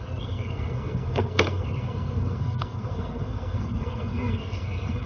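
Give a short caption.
A swarm of honeybees buzzing steadily around a hive, stirred up by the formic acid mite-treatment strips just put inside.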